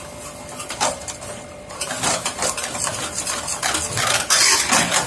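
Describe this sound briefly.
Wire whisk beating a thick semolina-and-flour batter in a stainless steel bowl: fast, continuous clicking and scraping of the wires against the steel.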